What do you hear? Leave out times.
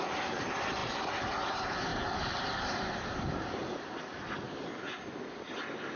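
Small turbine engine of a radio-controlled model jet.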